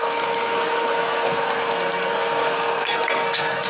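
Forge fire under a forced-air blast: a steady rushing noise with a steady hum, dotted with light crackles and a few sharper clicks about three seconds in.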